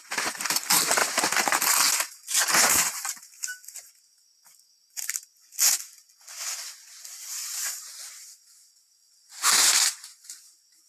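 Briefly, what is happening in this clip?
Oil palm fronds being cut with a dodos (pole chisel).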